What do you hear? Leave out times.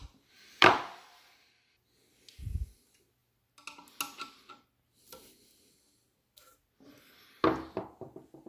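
A short steel pry bar through a zinc-plated screw eye, levering it round in a tight pilot hole in a wooden post.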